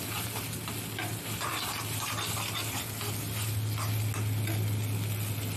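Vegetable pizza masala sizzling in a steel saucepan on a gas stove as a spoon stirs and scrapes through it, with a few sharp clicks of the spoon against the pan. The mixture is being cooked down to dry out. A steady low hum runs underneath.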